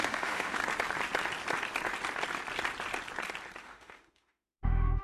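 Applause that fades out about three and a half seconds in. After a brief silence, an R&B backing track with heavy bass notes starts near the end.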